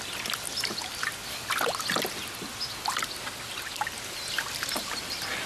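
Shallow water in a plastic wading pool sloshing and splashing as a puppy wades and paws through it, in short irregular splashes, the loudest about one and a half seconds in.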